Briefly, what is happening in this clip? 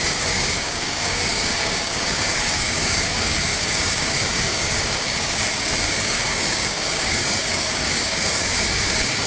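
Detroit Diesel Series 60 inline-six diesel running loud and steady at full throttle under dynamometer load, with a steady high whine over the noise. The engine is being pulled down slowly from about 2100 to 1700 rpm while making close to 600 hp.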